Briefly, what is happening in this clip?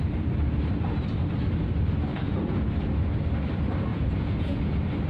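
Large coach bus rolling slowly off a ferry's steel loading ramp.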